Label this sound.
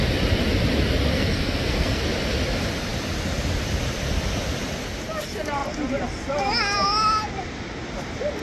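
rushing noise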